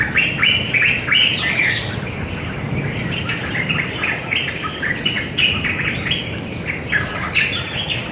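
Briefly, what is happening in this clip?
Several wild birds calling together: a dense chatter of short overlapping chirps.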